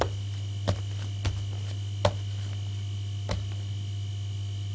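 A steady low electrical hum with a faint high steady tone over it, broken by a handful of sharp, short clicks at uneven spacing that stop about three and a half seconds in.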